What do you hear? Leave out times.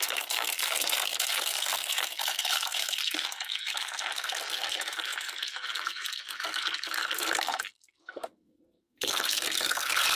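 Water pouring and splashing in two stretches.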